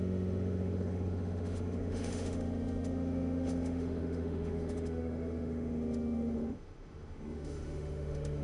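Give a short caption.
1993 Mack CH truck's straight-piped 470 hp Mack E7 diesel pulling as the truck drives, heard from inside the cab.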